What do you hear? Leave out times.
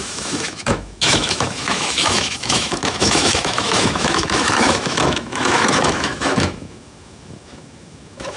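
Cardboard toy box being opened by hand and its contents pulled out: cardboard flaps scraping and plastic packaging crinkling.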